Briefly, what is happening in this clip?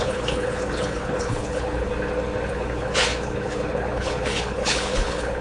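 Kitchen room tone.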